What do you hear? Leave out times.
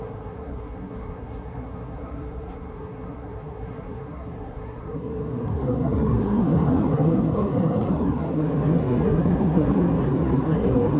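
Airbus A320 cabin noise in flight on descent.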